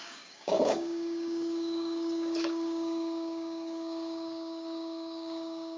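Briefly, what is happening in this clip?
A small electric motor running with a steady hum over a hiss.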